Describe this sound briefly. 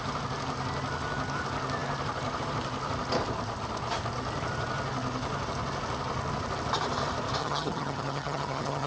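Boat engine running steadily at low speed, a constant low hum.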